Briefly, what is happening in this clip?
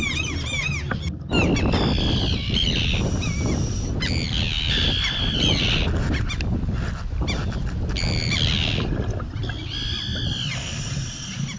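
Underwater sound on a scuba dive.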